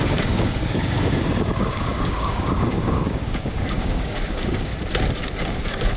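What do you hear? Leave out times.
Motorcycle engine running at steady, low revs while the bike rides a rough gravel track.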